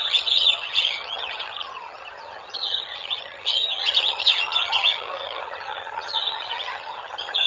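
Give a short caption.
Waterfowl calling: many overlapping wavering calls.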